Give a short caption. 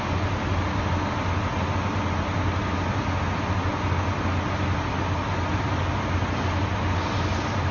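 Intercity coach's diesel engine running close by: a loud, steady low drone.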